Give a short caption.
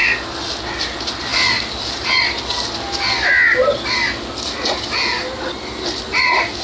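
Birds calling faintly.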